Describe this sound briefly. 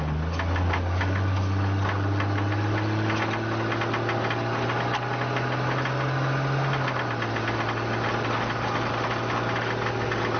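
Off-road race vehicle's engine running hard over a gravel road, heard from inside the cab. Early on there is a clatter of rattles.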